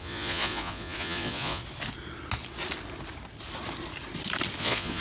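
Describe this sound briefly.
Footsteps crunching through dry fallen leaves and brushing past bare twigs and brush.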